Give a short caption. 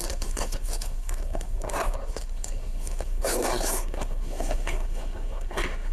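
Eating raw shrimp: biting and chewing through the shells and sucking at the flesh, with sharp crunches and clicks and wet smacking sounds, over a low steady hum.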